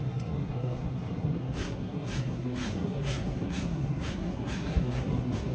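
German Shepherd dog panting in steady breathy puffs, about two a second, starting about one and a half seconds in, over a steady low hum.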